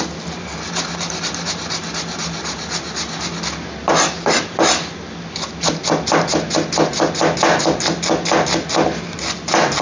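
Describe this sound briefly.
Large kitchen knife finely slicing an onion on a plastic chopping board.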